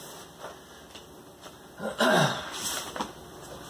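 A man's single loud cough about two seconds in, among faint rustles and ticks from a vinyl record's paper sleeve being handled.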